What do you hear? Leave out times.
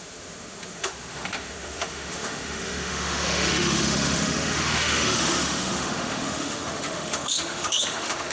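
Single-cylinder diesel engine of a two-wheel hand tractor being hand-cranked to start: a few sharp metal clanks, the cranking speeds up.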